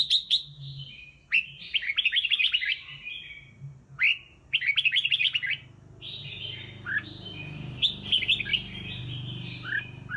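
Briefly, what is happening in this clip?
Red-whiskered bulbul singing.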